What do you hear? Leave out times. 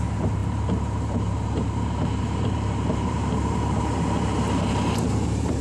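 Steady low hum inside the cabin of a stopped car with its engine idling, with scattered light ticks of rain hitting the car.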